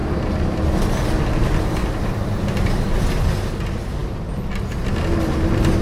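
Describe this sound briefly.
Mercedes-Benz O500M city bus engine running while the bus is under way, heard from on board.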